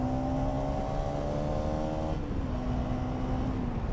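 Motorcycle engine running under way, its pitch climbing slowly for about two and a half seconds and then dropping back in two steps, with a steady rush of wind noise.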